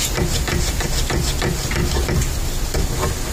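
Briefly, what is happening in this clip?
Terminal knob being screwed back and forth on a fence energizer's threaded output post, its threads freshly wetted with cutting oil so it can tighten down all the way.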